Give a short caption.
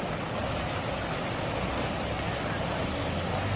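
Steady rush of floodwater pouring across a road where a river has overflowed its banks.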